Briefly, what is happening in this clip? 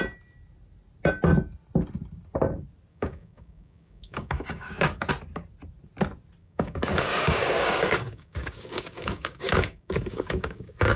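Hands handling and setting down small plastic and glass skincare bottles and jars in a plastic storage box: a string of light knocks and clicks, with stretches of rustling and sliding between them.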